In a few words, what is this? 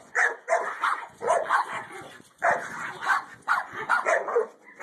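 dog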